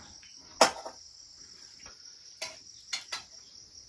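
Crickets chirring steadily in a high, even band, with a few sharp metallic clinks of a utensil against a cooking pan, the loudest about a second in.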